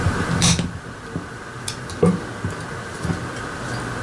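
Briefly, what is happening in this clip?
Small clicks and light scrapes of a model engine-block assembly being handled.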